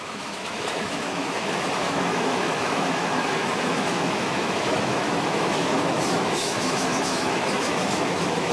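Sydney Trains electric double-deck suburban train passing through the station at speed: a steady rush and rumble of wheels on rail, with rapid clicking of wheels over rail joints about halfway through and again near the end, then fading away.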